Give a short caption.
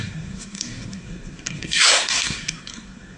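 Masking tape being pulled off and torn into short strips by hand: irregular rips and crackles, three of them louder than the rest.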